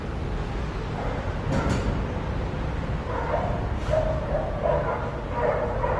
成蘆大橋, Luzhou Dist., New Taipei City - Under the bridge
New Taipei City, Taiwan